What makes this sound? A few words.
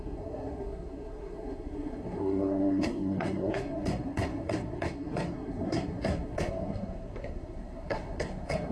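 hammer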